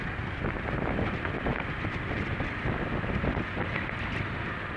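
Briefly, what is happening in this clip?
Wind buffeting a helmet camera's microphone on a moving motorcycle, crackling, over the motorcycle's engine and road noise.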